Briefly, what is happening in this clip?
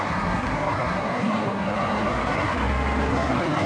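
A fire truck's diesel engine runs low and steady as the truck pulls away.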